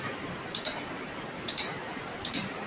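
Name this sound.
computer mouse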